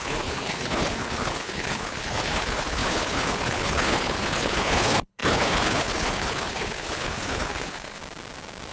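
Loud, steady hiss of recording noise, like static. It cuts out to silence for a split second about five seconds in, then returns.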